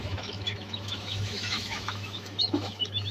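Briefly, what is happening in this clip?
Hens' and ducks' eggs clicking against each other and the wire incubator tray as they are turned by hand.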